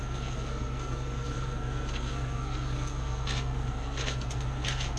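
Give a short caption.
Steady low hum with a faint thin high tone, like a kitchen fan or appliance running.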